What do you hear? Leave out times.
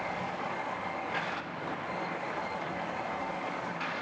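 A railway turntable turning with a steam locomotive on it.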